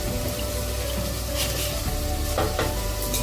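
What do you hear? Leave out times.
Pieces of cleaned field crab being swished and rinsed by hand in a pot of water: steady splashing and sloshing, with sharp clicks of crab shell against the aluminium pot now and then.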